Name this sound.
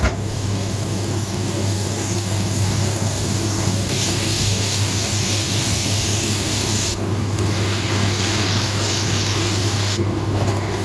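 frying pan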